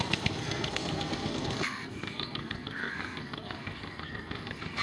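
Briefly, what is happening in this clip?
Farm tractor engines running. First a tractor farther off, with a regular beat, and a few bird calls over a quieter stretch.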